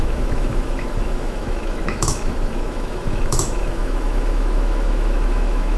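Computer mouse clicking: two sharp clicks about a second and a half apart, over quiet room tone.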